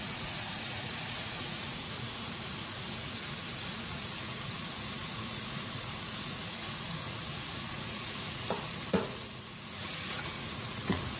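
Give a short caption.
Beef cubes sizzling steadily as they brown in oil in a heavy pot.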